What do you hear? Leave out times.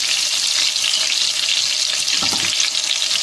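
Chapli kebabs shallow-frying in hot oil in a frying pan, a steady sizzle. A few short clicks and scrapes of a metal spatula against the pan come as the kebabs are lifted out.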